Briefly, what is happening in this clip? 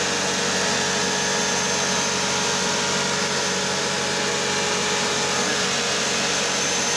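Toyota Hiace 2.7-litre four-cylinder petrol engine running, revved up and held at a steady raised speed for long stretches.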